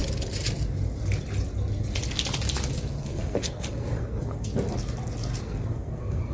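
Water trickling and dripping onto wet concrete after a dog's bath, with scattered small clicks and knocks.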